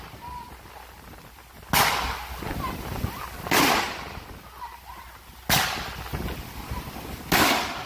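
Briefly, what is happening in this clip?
Consumer firework cake, the Red Giant, firing a string of aerial shells.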